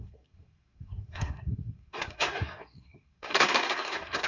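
Plastic bags crinkling and rustling in bursts as fish are handled. The bursts come about a second in and again about two seconds in, and the loudest runs through the last second and more, over a low rumble.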